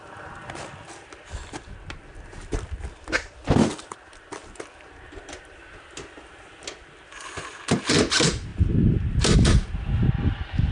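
Scattered light clicks and taps of small hardware and tools being handled at a tool pouch and against metal siding trim, with one sharp click about three and a half seconds in and a cluster of louder knocks around seven and a half to nine and a half seconds in.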